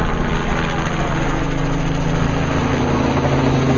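Helicopter engine and rotor running with a steady drone and fast blade flutter, close enough to be loud.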